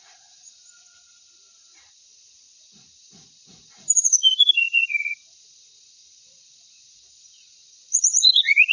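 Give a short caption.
Brown-chested jungle flycatcher singing: six short phrases of quick, high whistled notes, several sliding down in pitch.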